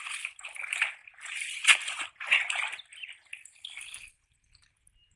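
Water sloshing and splashing as a wet cast net is shaken in shallow muddy water and lifted out, water dripping and streaming off the mesh. The splashing comes in uneven bursts and dies away about four seconds in.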